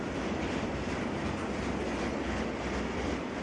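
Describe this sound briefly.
Double-stack container freight train rolling past, the wheels clattering on the rails.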